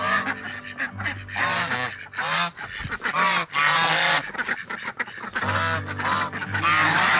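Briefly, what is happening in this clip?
A flock of domestic geese honking over and over, the calls overlapping without a break, as they crowd around a feed bowl and eat.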